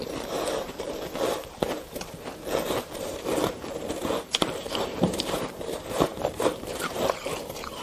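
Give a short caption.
Compacted shaved ice dusted with matcha powder being bitten and chewed: a dense, irregular run of crunching and crackling, the sounds of two eaters layered together.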